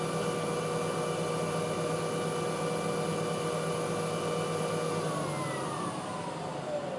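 Denford Novaturn CNC lathe's spindle running with a steady whine, then winding down about five seconds in, its pitch falling as it slows to a stop at the end of the machining program.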